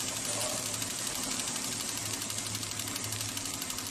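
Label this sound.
machine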